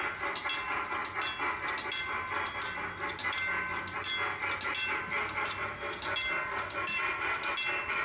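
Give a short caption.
Recording of a steam logging locomotive drawing disconnect log cars, played back through a coin-operated sound box's speaker.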